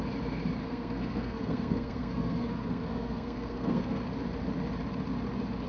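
A steady low hum of background noise, with no distinct sounds standing out.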